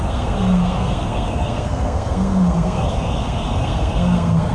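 Distant lion roaring, a series of short low grunts about every two seconds, while a bird twitters twice in short high trills.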